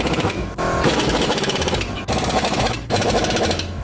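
Pneumatic impact wrench hammering in four bursts as it runs down and tightens the rear leaf-spring U-bolt nuts over the lowering blocks.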